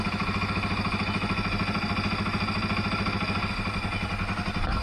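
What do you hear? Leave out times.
Dirt bike engine idling steadily with an even, rapid pulse.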